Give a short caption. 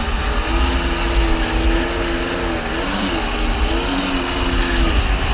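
Kawasaki JS550 stand-up jet ski's two-stroke twin engine running under way, its note dipping and rising several times as the throttle changes, over rushing water spray and wind noise.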